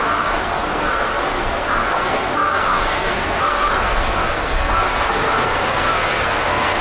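A bird calling over and over, a run of short arching notes about two a second, over steady outdoor background noise.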